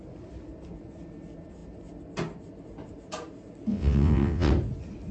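A few separate knocks, then a short clattering rumble with one sharp, loud knock about three quarters of the way through and a last knock near the end, like a cupboard or drawer being opened and shut.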